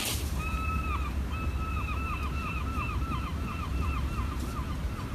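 A bird calling: a series of short, arched notes that come faster and faster, over a steady low rumble of wind. There is a light knock just after the start.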